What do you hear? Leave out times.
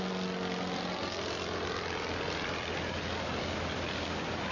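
Pitts aerobatic biplane's piston engine and propeller buzzing through aerobatic manoeuvres.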